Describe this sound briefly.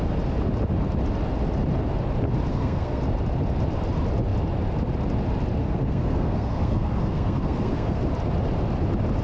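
Steady road and wind noise from a moving car, with wind rushing over the microphone.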